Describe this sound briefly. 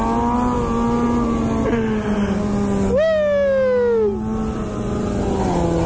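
Motorcycle engines running under changing throttle, the pitch rising and falling with the revs.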